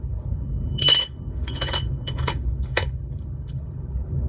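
New transmission roller bearings clinking and tapping as they are handled and set down, about half a dozen light metallic clinks, one with a short ring, over a steady low hum.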